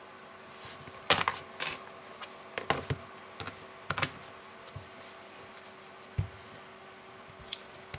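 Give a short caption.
Irregular plastic clicks and taps as the Asus Nexus 7 tablet's back cover is pressed and snapped into place around its edges by hand, over a faint steady hum.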